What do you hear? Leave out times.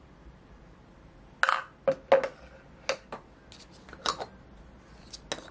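Plastic lids being put onto small glass yogurt-maker jars.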